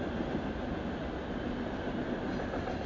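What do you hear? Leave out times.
HO-scale model freight train running on the layout: a string of model hopper cars rolling past on the track with a dense, steady rattle.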